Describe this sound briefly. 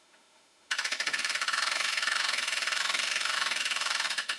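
Log-turning gear on a chainsaw mill's log deck being worked, giving a fast, even mechanical rattle.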